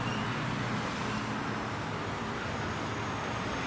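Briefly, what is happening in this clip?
Steady road traffic noise from nearby vehicles, an even rumble with a low engine hum.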